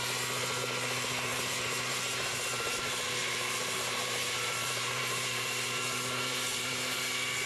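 Homemade single-seat helicopter running, its engine at a steady pitch and its rotor spinning, loud and unbroken.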